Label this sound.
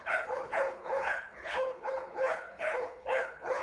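dog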